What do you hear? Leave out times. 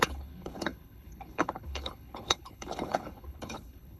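Metal spatula scraping and clinking against an iron kadhai while lumps of multani mitti (fuller's earth) are stirred and turned as they roast, the lumps knocking in the pan.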